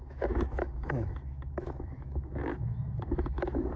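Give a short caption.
Irregular footsteps and knocks from the phone being handled while walking beside a parked car, over a steady low hum.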